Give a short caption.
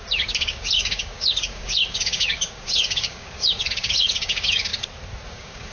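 Small garden songbirds chirping.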